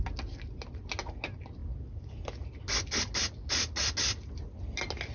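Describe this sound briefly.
Aerosol carburettor cleaner sprayed in short hissing squirts, in several quick runs of four to seven bursts each, worked through the passages and holes of a carburettor body to clean it out.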